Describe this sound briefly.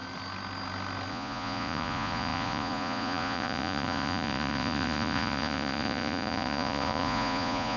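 Large-scale radio-controlled tandem-rotor model helicopters, replicas of the CH-113 Labrador, hovering low and setting down.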